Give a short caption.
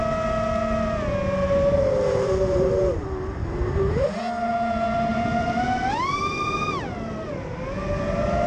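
Racing quadcopter's four BrotherHobby Returner R5 2306 2650 kV brushless motors spinning 6-inch propellers on a 5S battery, heard from the onboard camera: a pitched whine that rises and falls with the throttle.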